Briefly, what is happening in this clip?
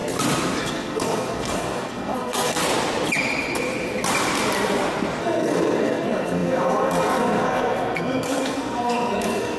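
Badminton play in a reverberant sports hall: sharp racket strikes on the shuttlecock at irregular intervals, with short squeaks of shoes on the court floor and voices in the background.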